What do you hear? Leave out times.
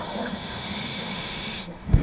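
Scuba diver breathing through a regulator underwater.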